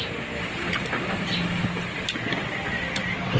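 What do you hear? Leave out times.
Close-up eating sounds of people eating by hand: chewing and lip smacking with scattered small clicks, over a steady low hum.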